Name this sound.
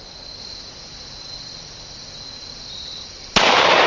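pistol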